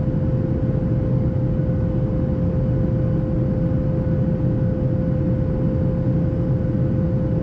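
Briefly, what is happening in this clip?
Cabin noise in a Boeing 737 MAX 8 climbing after takeoff: the CFM LEAP-1B engines and rushing air make a steady, unbroken low roar, with one constant hum tone riding above it.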